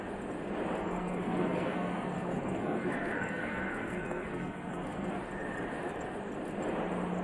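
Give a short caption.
Drone track built from altered field recordings of an automobile assembly plant.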